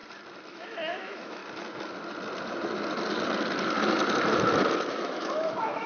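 Razor Flash Rider 360 drift trike rolling and scraping along asphalt on its caster wheels, a coarse grinding that builds louder over the first few seconds and peaks near the end.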